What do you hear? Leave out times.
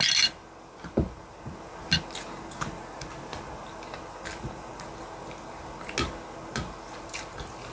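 Spoon and plate clinking and scraping while someone eats.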